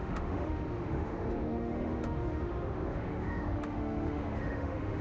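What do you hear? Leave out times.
Porsche 911 GT3's naturally aspirated flat-six engine, heard from inside the cabin, revving up and falling back again and again under alternating hard acceleration and braking.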